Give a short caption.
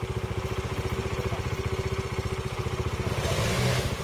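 Trials motorcycle's single-cylinder engine idling with a steady, rapid putter.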